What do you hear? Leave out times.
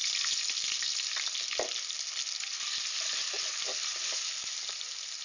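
Sliced onions hitting hot mustard oil in an aluminium pot and sizzling loudly, stirred with a metal spatula.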